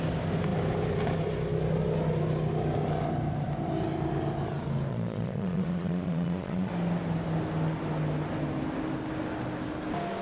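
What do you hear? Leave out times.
Speedboat engines droning as boats run past at speed, over the rush of wind and waves.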